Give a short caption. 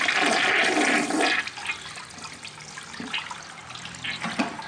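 A 1963 Universal-Rundle Briggs toilet flushing.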